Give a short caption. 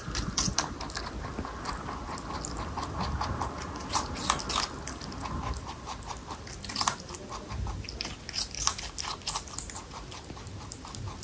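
White lop rabbit biting and chewing a whole cucumber: a run of faint, irregular crunches.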